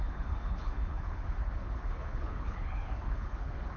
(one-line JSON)
{"title": "Gravias, Ag. Paraskevi, Greece - Deree Campus, outside of Chapel", "date": "2021-11-01 15:30:00", "description": "Recording of campus for course project. Sound is unedited except for fade in and fade out.", "latitude": "38.00", "longitude": "23.83", "altitude": "286", "timezone": "Europe/Athens"}